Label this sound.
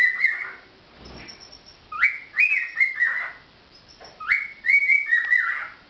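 cockatiel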